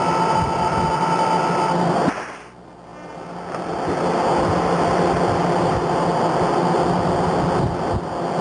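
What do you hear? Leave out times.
Steady rush of wind and churning sea on an open ship's deck, with a low steady machinery hum underneath.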